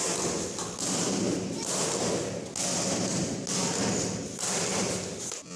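Taekwondo roundhouse kicks smacking handheld kick paddles, six sharp strikes at a steady pace of about one a second, each with a short ringing decay in the hall.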